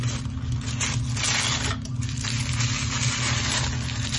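Tissue paper crinkling and rustling as a small wrapped gift is unwrapped by hand, loudest about one and a half seconds in.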